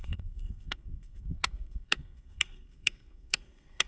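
Claw hammer pounding a spider conch shell resting on rock, sharp blows about two a second on the same spot to crack the shell open.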